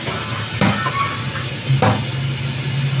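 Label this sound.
ladle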